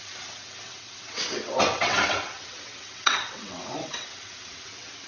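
Spinach sizzling in a frying pan on a gas hob with a steady low hiss, with a clatter of pan and utensil handling about two seconds in and a sharp metallic knock a little after three seconds.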